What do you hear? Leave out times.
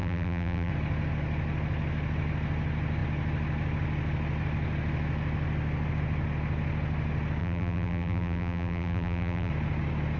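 Vehicle engine idling with a steady low hum.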